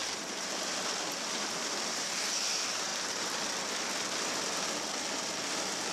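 Heavy rain and tyres on a wet road, heard from a moving car as a steady, even hiss.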